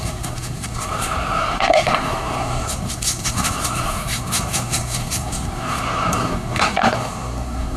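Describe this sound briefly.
A toothbrush scrubbing small steel differential gears and pins, its bristles scratching in short spells.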